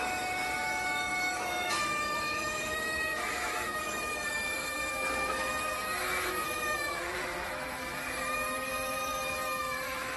Symphony of Groans, Spreepark abandonned fun fair
Ghosts in the former East Berlin fun fair now derelict and overgrown. The magnificent and colourful big wheel is turning. How I don know - maybe wind, maybe a test of old machinery. The whole ground is private and enclosed but there are inviting holes in the fencing
Berlin, Germany, 10 December 2011, 13:45